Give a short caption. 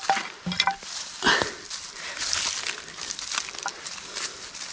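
Pickaxe digging into stony soil around a large rock.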